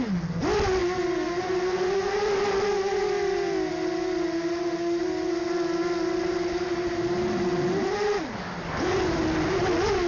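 FPV quadcopter's electric motors and propellers whining close to the onboard camera. The pitch drops sharply as the throttle is cut near the start and again about eight seconds in, then spools back up each time.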